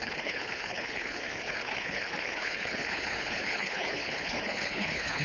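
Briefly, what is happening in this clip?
Garbage truck running: a steady hiss-like mechanical noise that does not change.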